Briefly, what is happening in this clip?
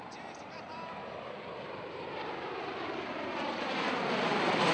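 Bell Boeing MV-22 Osprey tiltrotor flying a low pass, its proprotors and engines growing steadily louder as it comes overhead.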